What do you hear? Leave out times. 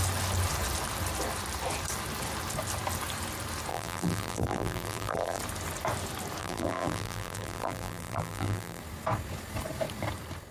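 Chicken and sliced mushrooms sizzling in a frying pan with cream poured over them, stirred with a spoon.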